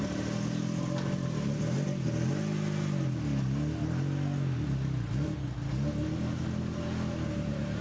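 A motor vehicle engine running steadily, its revs rising and falling several times in the middle.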